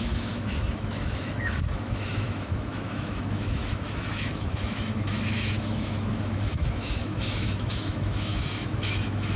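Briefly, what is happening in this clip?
Red felt-tip marker drawing on paper: runs of short scratchy strokes as a zigzag outline is drawn, with a couple of light knocks, over a steady low hum.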